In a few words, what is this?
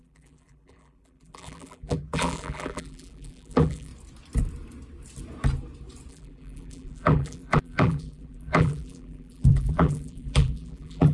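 knife chopping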